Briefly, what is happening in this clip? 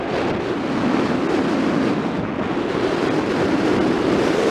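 Wind rushing over a head-mounted camera's microphone during a fast run down a groomed slope, mixed with the steady scrape of edges sliding and carving on firm, packed snow. The noise swells and eases slightly with the turns.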